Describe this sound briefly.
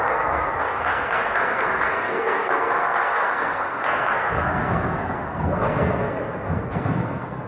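Volleyball in play in a sports hall.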